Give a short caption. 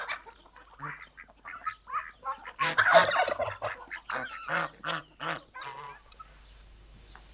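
Domestic geese honking loudly and over and over, several birds calling over one another.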